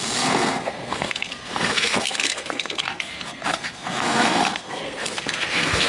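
A climber breathing hard in repeated heavy breaths every second or two, while carabiners and other metal climbing gear clink against each other.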